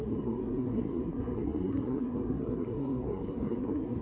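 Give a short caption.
Jet airliner cabin noise heard at a window seat while taxiing: a steady engine drone with a constant hum and whine.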